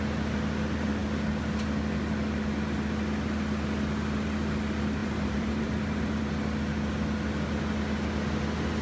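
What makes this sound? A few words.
excavator engine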